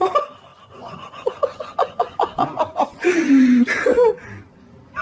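Laughter: a run of short, quick bursts, about six a second, followed by two longer drawn-out vocal sounds.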